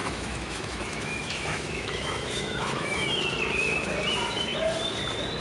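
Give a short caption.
Small birds chirping on and off in short, quick calls over faint outdoor background noise, with a few soft thumps.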